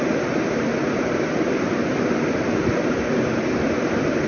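Steady, even hiss with no distinct scrapes or clatter.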